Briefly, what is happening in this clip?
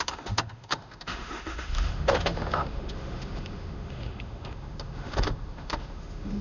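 Keys jingling and clicking at the ignition of a 2010 Jeep Liberty.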